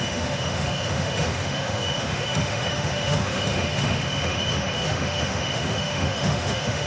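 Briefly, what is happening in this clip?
Electric hand mixer starting up and running steadily, its beaters whisking a thin batter in a glass bowl.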